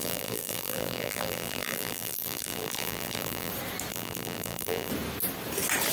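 Scattered small clicks and taps of multimeter probe leads being handled, then near the end a Fluke 107 multimeter's continuity buzzer starts a steady high beep, the sign that the meter is in continuity mode and sees a closed circuit between its probes.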